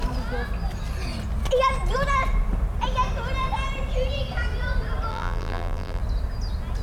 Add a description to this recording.
The change between clearing areas and young wood stands, between light and shade, characterises the image of the nature experience area Moorwiese (slightly more than 5,000 m²). This pilot area was created in close cooperation with the Pankow Youth Welfare Office and the Spielkultur Berlin-Buch association. It is located in the immediate vicinity of the Buch S-Bahn station, adjacent to an adventure playground and offers families and children variety in the direct vicinity of the large housing estates. Together with the adjacent open landscape and in the vicinity of the adventure playground, this nature experience area has a special attraction for children. The Moorwiese nature experience area was opened in September 2016. (Sony PCM D50, DPA4060)